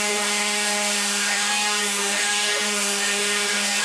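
Corded electric palm sander running steadily at one even pitch while it is pressed against the rounded edge of an oak bar top and sanded.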